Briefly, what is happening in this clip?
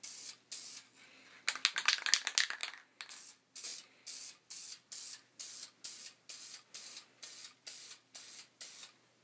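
Aerosol can of Krylon quick-dry spray paint in use.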